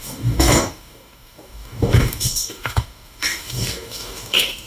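Several short knocks and clatters as plastic paint bottles and a paint tube are handled and set down on a plastic-covered table, the loudest about one and a half seconds in.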